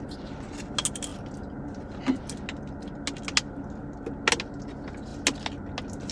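Eating sounds: scattered sharp clicks and crinkles from chewing and from a plastic water bottle being lifted, drunk from and lowered, over a steady low hum.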